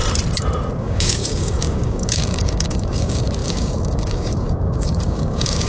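Climbing gear clinking and rattling: nuts and carabiners on the rack knocking together in scattered sharp clicks and short jangles as the climber handles it, over a steady low rumble.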